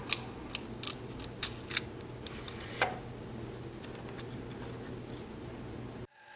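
Light clicks and taps of a plastic featherboard and its knob hardware being set into the miter slot of a bandsaw's metal table and tightened, about seven sharp ticks over the first three seconds above a low steady hum. The sound cuts off abruptly near the end.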